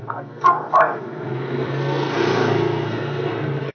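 Two short, loud shouts from a man in a locker room, followed by a steady noisy roar of background commotion that swells in the middle and cuts off suddenly near the end.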